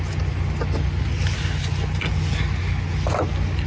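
A steady low hum, with a few faint clicks and taps about 1, 2 and 3.3 s in as the plastic cap of a car's low-side A/C service port is unscrewed by hand.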